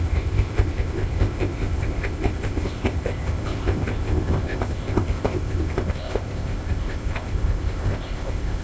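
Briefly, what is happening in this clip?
Disneyland Railroad train hauled by the steam locomotive E.P. Ripley, heard from the car right behind its tender while under way: a steady rumble of wheels on the track with light clicking throughout.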